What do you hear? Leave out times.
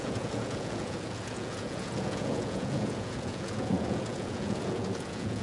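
Steady rain.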